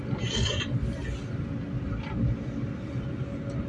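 A 71-911E "City Star" tram running: a steady low rumble with a steady mid-pitched hum, and a short high hiss about half a second in.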